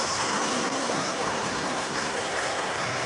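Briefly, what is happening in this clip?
Hornby OO-gauge model train of the Hogwarts Express set running on its track, motor and wheels.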